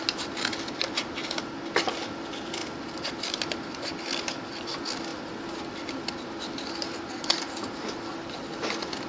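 Cardboard craft pieces handled and rubbed close to the microphone: faint, irregular scratches and clicks over a low steady hum.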